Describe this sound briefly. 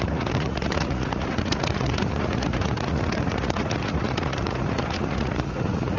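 Wind buffeting the microphone of a moving motorcycle, with the motorcycle's engine running underneath as it rides along a highway.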